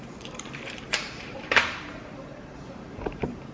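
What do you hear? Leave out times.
A chewing gum pack being handled and opened: small plastic and foil crinkles and clicks.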